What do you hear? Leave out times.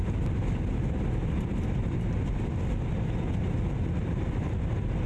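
Airliner's landing rollout heard from inside the cabin: a loud, steady rumble of the wheels and engines on the runway.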